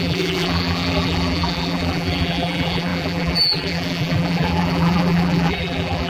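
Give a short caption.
Steady noise of busy road traffic.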